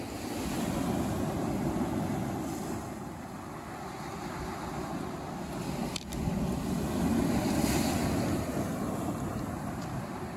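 Lake Superior surf breaking on a cobble shore, swelling and easing twice, with wind rumbling on the microphone and a short click about six seconds in.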